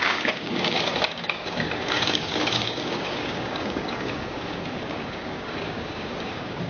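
Camera handling noise: a sharp knock, then a couple of seconds of crackling and rustling as the camera is moved and set down, followed by a steady noise.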